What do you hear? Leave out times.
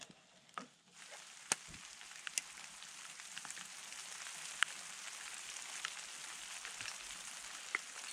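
Axe being sharpened by hand: a steady scraping of an abrasive over the steel, which takes on a ringing, squealing tone in the later strokes.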